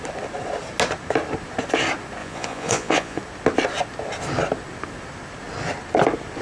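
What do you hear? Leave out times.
Cardboard product packaging handled and pried open by hand.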